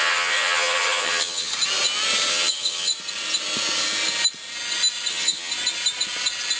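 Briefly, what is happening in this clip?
Homemade electric garden tractor's 24-volt shunt-wound DC motor whining as the tractor drives and pushes dirt with its front blade, the pitch rising and falling.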